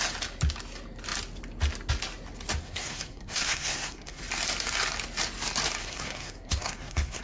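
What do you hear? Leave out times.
Parchment paper crinkling and rustling as hands fold it over and press down on a slab of dough, with a few soft low thumps from the pressing.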